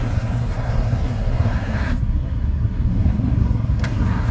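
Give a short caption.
Vehicle engine running steadily while an electric winch hauls a side-by-side up a rock ledge.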